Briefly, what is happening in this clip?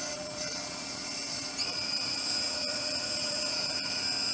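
Wood lathe running with a resin-and-wood bowl spinning while a cloth is held against its inside applying finish, giving a high, steady rubbing sound over the motor's whine.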